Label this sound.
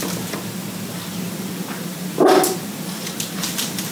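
dog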